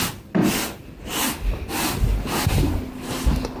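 Rustling and rubbing from a handheld phone being carried as the person walks, with a sharp knock about half a second in, another a little before the end, and a few soft thumps.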